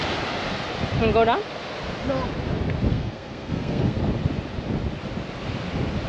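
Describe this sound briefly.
Surf washing on a rocky shore, with gusty wind buffeting the microphone.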